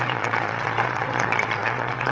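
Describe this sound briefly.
Audience applauding in a lecture hall: a dense, steady clatter of many hands clapping, over a steady low electrical hum.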